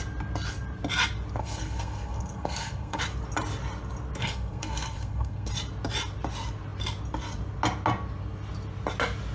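Wooden spoon scraping dry roasted spice mix out of a nonstick pan into a stainless-steel mixer-grinder jar: scattered light scrapes and taps, with a few sharper knocks of spoon or pan on the jar late on.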